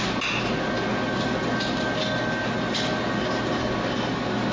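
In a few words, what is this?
grill bowl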